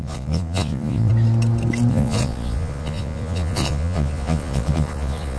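Honey bees buzzing around an opened wild colony in a brick wall: a steady hum that swells about half a second in, with scattered light taps and clicks from work at the brickwork.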